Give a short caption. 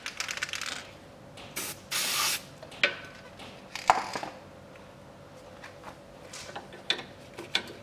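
Ratchet wrench clicking in several short runs as the bracket bolt on a front suspension strut is run in. Loose metal clinks and knocks from the tools come in between, with quieter gaps.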